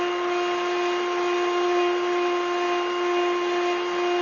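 Craftsman CompuCarve computer-controlled carving machine running, its spindle giving a steady whine with a hiss as the bit carves into a wooden board.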